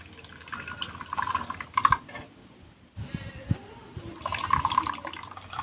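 Water from a homemade electric gallon-pump spout streaming into a plastic cup, in two spells with a short break between them, and a couple of knocks in the break.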